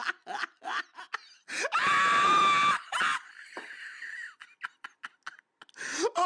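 A person laughing in quick bursts, then a high-pitched shriek lasting about a second, and a loud, steady yell near the end.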